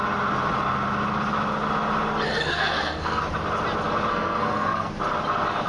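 Diesel railcar running at speed, heard from inside the passenger cabin: a steady drone of engine and running gear with a constant whine, and a brief louder rush about two seconds in.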